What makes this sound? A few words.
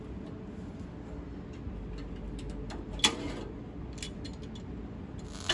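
welder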